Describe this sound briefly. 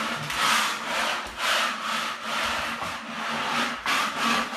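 Loud, continuous scraping and grinding noise from drywall finishing work with joint compound.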